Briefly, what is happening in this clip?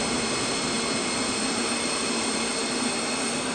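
TIG welding arc running steadily.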